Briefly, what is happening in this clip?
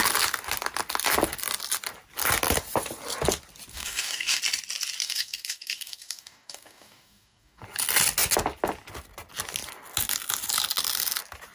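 Adhesive tape being peeled off a foam model-plane wing in a series of short rips.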